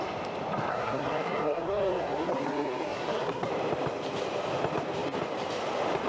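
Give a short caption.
Two JR Hokkaido electric multiple-unit trains running past, one after the other. A coupled 721 series and 731 series set passes first.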